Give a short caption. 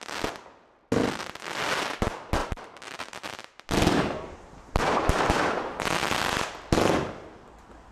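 Consumer aerial firework cake firing.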